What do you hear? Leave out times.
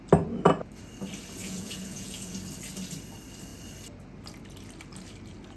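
Two sharp knocks.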